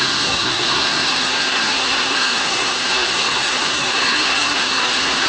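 Countertop blender motor running steadily, chopping coconut flesh and liquid into coconut milk. A loud, even whir with a faint steady hum that starts sharply.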